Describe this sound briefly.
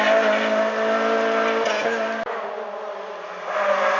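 Rally cars on a tarmac special stage passing one after another, each engine revving hard, its pitch climbing and dropping again through gear changes and braking into the bends.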